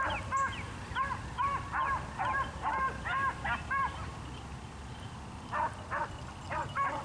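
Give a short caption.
A pack of beagles baying in chorus while running a rabbit, many short overlapping cries in quick succession.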